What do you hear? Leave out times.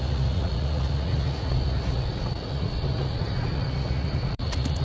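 Car running, heard from inside the cabin.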